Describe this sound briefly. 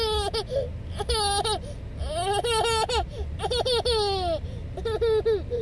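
A toddler laughing in a long run of short, high-pitched giggles, with brief pauses between bursts, over a steady low rumble.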